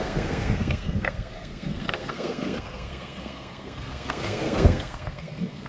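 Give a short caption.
Small waves washing on a sandy shore with wind buffeting the microphone.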